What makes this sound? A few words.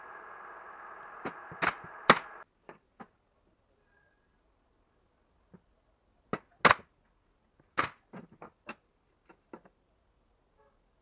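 wood slats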